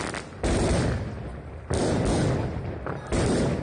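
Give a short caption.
Fireworks going off.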